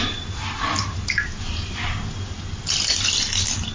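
Water poured faintly from a small steel bowl into a steel mixing bowl of gram flour and curd, with a few small splashes.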